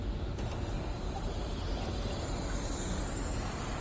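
Steady outdoor background noise, a low rumble with an even hiss over it, with no distinct events.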